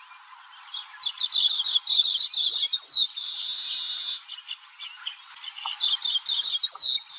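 Weaver birds singing at their nest colony: two runs of quick chattering chirps, each ending in a long buzzy wheeze about a second long.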